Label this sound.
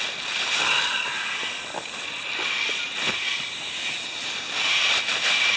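plastic bag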